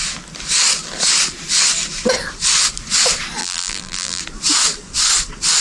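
A steady rhythm of short scraping strokes, about two a second, each a brief hiss. A sharp click comes right at the start and another near the middle.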